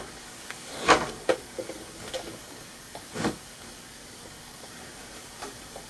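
A few light, irregular clicks and knocks over a low steady background, the loudest about half a second in and another about three seconds in.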